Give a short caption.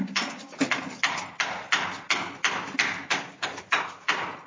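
Steady hammering.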